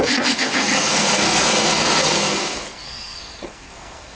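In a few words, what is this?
table saw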